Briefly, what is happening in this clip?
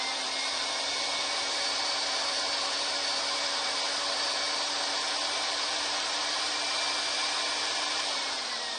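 Vintage electric drill running through a Versamatic 4400 drill speed reducer, the motor spinning up to a steady whine.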